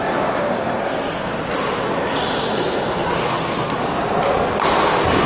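A badminton racket hits the shuttlecock once with a sharp crack about four and a half seconds in, over the reverberant background noise of a sports hall.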